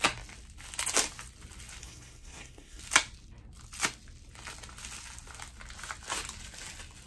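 Plastic bubble-wrap packaging crinkling as it is worked and cut open with a small knife, with several sharp snaps and crackles, the loudest about three seconds in.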